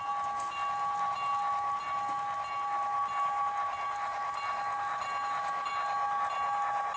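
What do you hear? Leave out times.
Sound-equipped HO-scale model steam locomotive sounding a long, steady whistle from its onboard speaker, two notes held together and slowly growing louder, with a faint regular pulsing above them.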